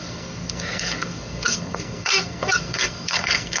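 Metal palette knife clicking and scraping against a small plastic paint cup while it picks up blue paint. The clicks are scattered and short, and come closer together near the end.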